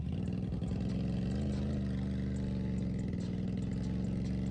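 ATV engine held at steady high revs while the quad sits bogged down in deep muddy water, its wheels spinning and the machine barely moving. The pitch wavers briefly about one and a half seconds in, then holds steady.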